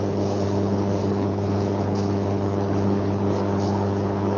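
Steady low electrical hum over a faint hiss, with a few soft brief high-pitched rustles.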